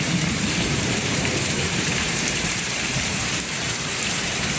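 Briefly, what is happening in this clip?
Heavy rain pouring onto a flooded street, a steady hiss.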